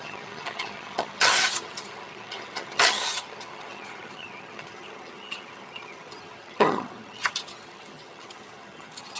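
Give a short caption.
Cordless impact wrench loosening and spinning off a car's wheel lug nuts in about ten short bursts.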